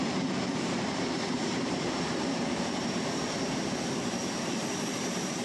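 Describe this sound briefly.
Paxman Valenta V12 diesel engines of an HST (InterCity 125) power car working hard as the train departs, a high turbocharger scream over the engine drone.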